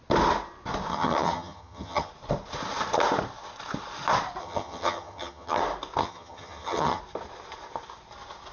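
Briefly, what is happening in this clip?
Cardboard shipping box being cut and torn apart in a string of loud, sharp rips and cracks.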